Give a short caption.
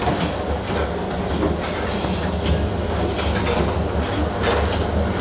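Aerosol-can water-bath leak-test machine running: its can clamps and conveyor clatter with many irregular clicks over a steady low hum.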